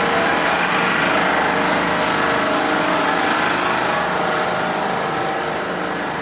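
Diesel railcar engine running steadily, a constant hum made of several held tones that eases slightly near the end.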